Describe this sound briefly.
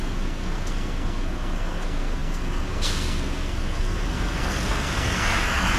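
Road traffic noise on a rain-wet road under a steady low rumble of wind on the microphone.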